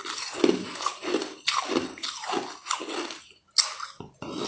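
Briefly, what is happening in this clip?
Close-up crunching and chewing of hard frozen ice balls in the mouth: a dense run of sharp crunches with a few brief pauses.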